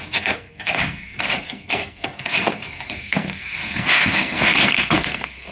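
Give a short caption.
Handling noise on a plastic slide projector: scattered small clicks, taps and knocks as the lens and adjustable feet are handled.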